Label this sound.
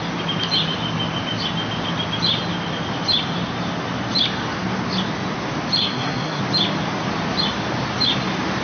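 bird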